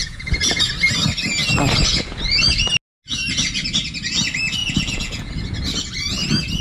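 A chorus of many birds calling at once: overlapping short, sliding high chirps and whistles, broken off for a moment about two and a half seconds in.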